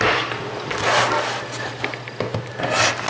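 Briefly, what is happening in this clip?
Plastic shrink wrap crinkling and crumpling as it is stripped off a trading card box.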